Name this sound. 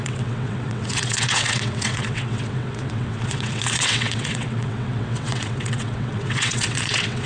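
slime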